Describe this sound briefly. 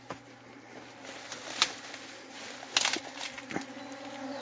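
Honeybees buzzing as they forage on open pitaya (dragon fruit) flowers.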